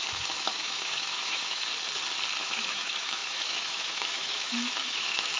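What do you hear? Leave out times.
Seafood (squid rings and shrimp) sizzling steadily in hot oil with garlic in a non-stick pan, stirred with a slotted spatula, with a few light clicks of the spatula against the pan.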